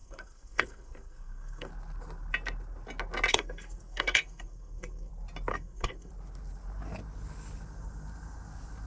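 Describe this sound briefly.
Hollow concrete blocks and rocks being handled and set, giving irregular sharp knocks and clicks of stone on concrete.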